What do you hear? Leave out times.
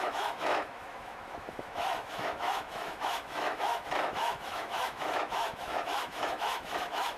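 Husky hand saw cutting through a wooden board clamped in a vise, in a steady run of rapid back-and-forth strokes with a few short pauses.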